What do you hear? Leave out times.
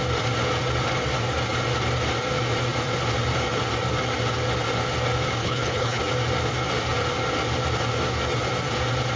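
Super 8 film projector running steadily: a constant mechanical whirr with a steady hum and hiss, unchanging throughout.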